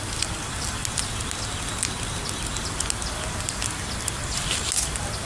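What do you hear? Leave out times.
A whole chicken turned on a bamboo spit over charcoal embers: scattered sharp clicks and ticks.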